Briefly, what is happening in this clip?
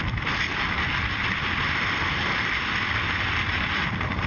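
Loud, steady wind rush of skydiving freefall blasting over a body-worn camera's microphone.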